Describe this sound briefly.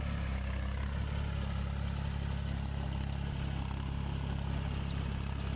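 Force Orchard mini tractor's diesel engine running steadily as it drives through a flooded, muddy field.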